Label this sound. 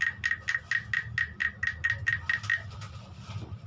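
wooden frog guiro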